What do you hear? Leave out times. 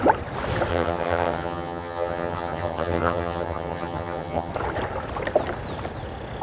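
River water splashing and gurgling around a kayak as it is paddled, with irregular short splashes from the paddle blades.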